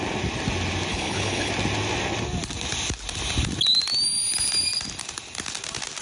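Black Cat Blue Lagoon firework fountain, hissing steadily as it sprays sparks. Under two and a half seconds in it switches to a rapid string of sharp crackling pops, with a brief rising whistle about three and a half seconds in.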